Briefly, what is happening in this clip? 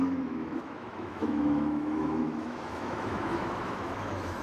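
Ferrari 488's twin-turbo V8 accelerating as the car drives off.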